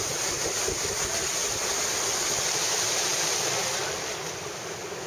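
Wind buffeting the microphone and water rushing past the hull of a center-console boat under way, a steady loud rush that grows quieter near the end.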